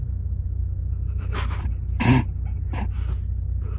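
Stifled laughter: a string of short, breathy snorts and puffs through the nose, over the steady low hum inside a car.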